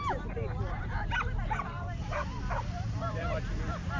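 A dog barking twice: a short arched yelp right at the start and a sharper bark about one and a half seconds in, over a steady low rumble.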